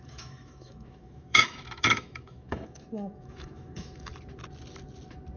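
Kitchen clatter of dishes and cutlery: two sharp, ringing clinks about one and a half seconds in, followed by a few lighter clicks.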